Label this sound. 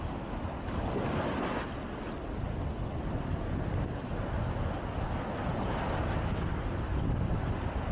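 ocean waves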